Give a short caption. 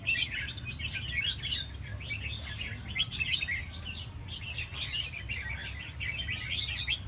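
A chorus of many caged red-whiskered bulbuls singing and calling at once, a dense, unbroken stream of overlapping bright chirps and warbles, over a low steady rumble.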